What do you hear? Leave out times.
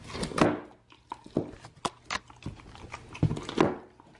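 Great Dane chewing and gnawing a raw deer shank.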